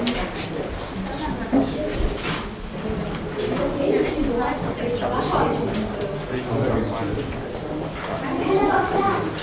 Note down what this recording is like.
bundestagswahl 2009, wahllokal in der grundschule, bundestag elections 2009, polling station at the elementary school